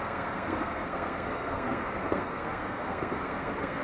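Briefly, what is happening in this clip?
KRL Commuter Line electric train running along the track, heard from inside the carriage: a steady rumble of wheels on rail and rushing air.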